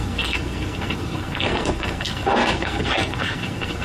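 Close-miked chewing of a breaded fried chicken tender: irregular wet mouth clicks, smacks and light crunches, with the loudest cluster a little past halfway.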